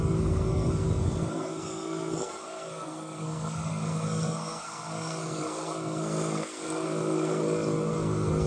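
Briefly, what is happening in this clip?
ATV engine running hard under load as the quad wades through deep muddy water, with the rush of thrown spray.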